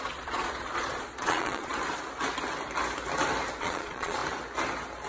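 Plastic tarp crinkling and rustling as it is rolled up tightly around a pole, in uneven surges a couple of times a second as the hands push the roll along.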